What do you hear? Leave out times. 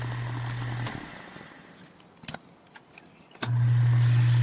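Metal lathe running with a steady low hum while a twist drill in the tailstock bores into the workpiece in the chuck.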